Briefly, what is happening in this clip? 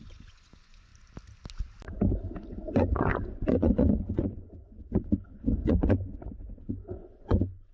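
River water sloshing, splashing and gurgling around a pole-mounted camera held at and below the surface, with a steady muffled underwater rumble.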